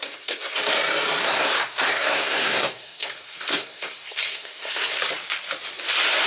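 Heavy cardboard box holding a water heater scraping and sliding on a concrete floor as it is tipped and walked into place, with scattered knocks. There is one long rough scrape early on, and a louder, even scrape near the end that stops abruptly.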